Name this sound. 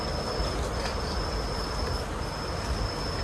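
insect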